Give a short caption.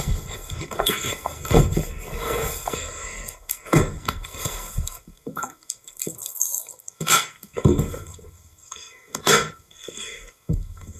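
A small plastic water bottle with a flip-up cap being handled and drunk from.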